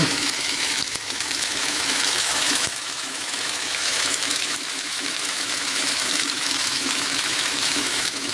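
Sausage rings frying in hot oil in a frying pan: a steady sizzling hiss, with two light clicks about a half and two and a half seconds in.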